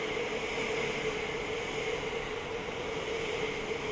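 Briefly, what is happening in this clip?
JR East E261 series electric multiple unit passing through at speed close by: steady running noise with a steady whine over it.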